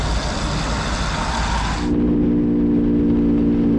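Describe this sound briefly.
Can-Am Renegade XMR 1000R ATV's V-twin engine running.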